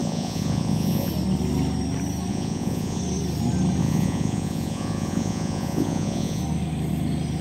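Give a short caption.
Outdoor ambience: insects chirping steadily over a low, steady hum.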